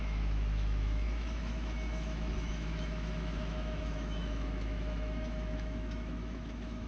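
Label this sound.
tractor engine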